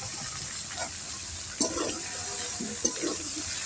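Hot oil sizzling steadily in a wok as sliced bitter gourd and potato are tossed into it, with a couple of light clicks about two and three seconds in.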